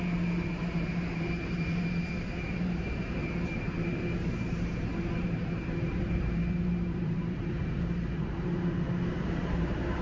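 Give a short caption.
TTC subway train at a station platform giving off a loud, steady hum with a low tone over a dense rushing noise.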